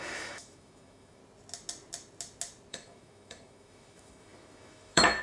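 Fresh thyme sprigs being pulled through the holes of a stainless-steel rasp zester to strip the leaves: a quick run of small sharp clicks and scrapes. About five seconds in comes a single sharp clink with a short ring.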